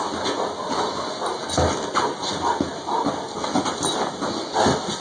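Large dog clambering over a person in bed: bedding rustling, with two heavier thumps, about one and a half seconds in and about four and a half seconds in.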